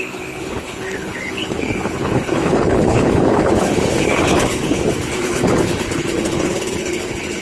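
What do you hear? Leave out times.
A motorbike passes on the street.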